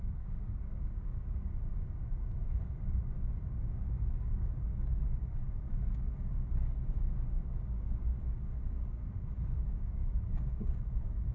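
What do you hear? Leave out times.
Car interior: a steady low drone of engine and tyres while driving.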